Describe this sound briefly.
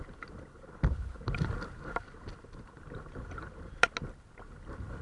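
Paddle strokes and river water splashing and lapping against the bow of a small paddled craft.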